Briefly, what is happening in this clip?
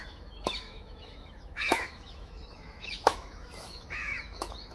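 Badminton rackets striking a shuttlecock back and forth in a rally.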